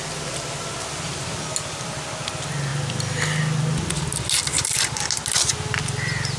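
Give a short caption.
Giant freshwater prawns being cut by hand.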